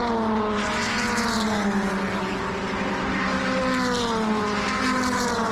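NASCAR México race cars' engines running at speed as cars pass close by one after another on the straight. Each pass drops in pitch as the car goes by, once near the start and again about two-thirds in, over a steady drone from other engines on the track.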